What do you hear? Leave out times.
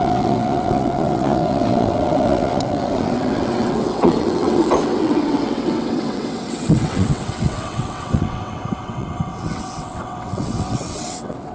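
Konan Railway 7000-series stainless-steel electric train pulling in and braking to a stop.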